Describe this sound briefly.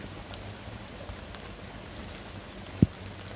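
Steady autumn rain falling, with a few sharp taps scattered through it.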